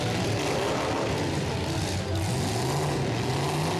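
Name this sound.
car engine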